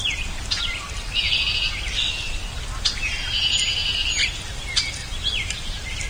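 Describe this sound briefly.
Songbirds chirping and singing.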